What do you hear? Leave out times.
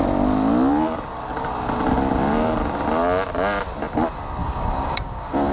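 Dirt bike engine under way, revving up and down over and over as the rider accelerates and eases off.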